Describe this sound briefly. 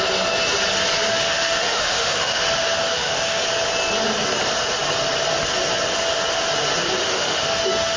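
Gauge 1 model trains running on the layout: a steady rushing noise with a faint steady hum.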